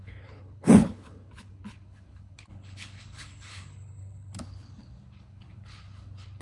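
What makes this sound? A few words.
cordless drill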